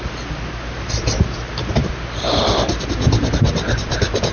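Colored pencil scratching on paper in quick back-and-forth shading strokes. Faint at first, then denser and a little louder from about halfway through.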